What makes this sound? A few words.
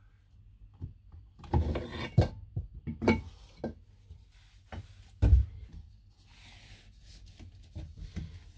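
hammer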